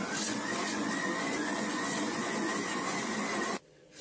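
Electric stand mixer kneading bread dough with its dough hook: the motor's whine climbs in pitch as it speeds up, then runs steadily, and cuts off suddenly shortly before the end.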